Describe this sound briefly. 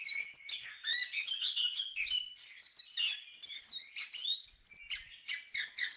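Chestnut-capped thrush (anis kembang) singing energetically without a break: a loud, dense run of quick, varied chirps, whistled phrases and rapid trills.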